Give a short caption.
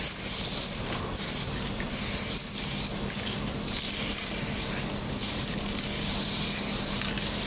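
Aerosol spray paint cans hissing in repeated bursts of varying length as graffiti is sprayed.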